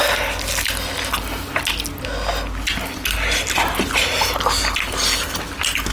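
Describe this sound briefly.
Close-miked eating: chewing and lip-smacking with many small wet clicks as two people eat chicken curry and rice with their hands, over a steady low hum.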